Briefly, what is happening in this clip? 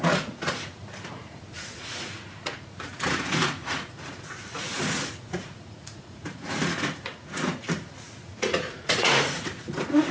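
Cardboard shipping box being handled on a wooden desk: scattered knocks, scrapes and rustling of the box and its tape.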